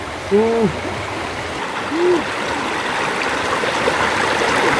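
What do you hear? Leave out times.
Shallow stream rushing and splashing over rocks.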